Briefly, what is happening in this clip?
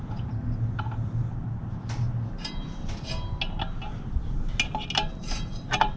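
Scattered light metallic clicks and clinks of a tool against the steel hub and blades of a blower wheel and its sheet-metal housing while the wheel's set screw is tightened.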